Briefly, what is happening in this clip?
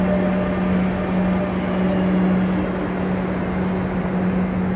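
Madrid Metro 7000-series electric train pulling into the station and braking to a stop.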